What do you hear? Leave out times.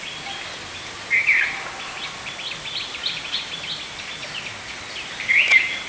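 Birds calling in a rural outdoor background.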